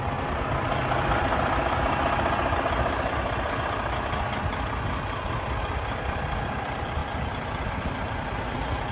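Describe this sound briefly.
Warmed-up 12.7-litre Detroit Series 60 inline-six diesel idling steadily.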